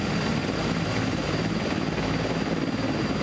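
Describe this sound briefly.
Steady engine drone, unchanging, with a faint high whine above it.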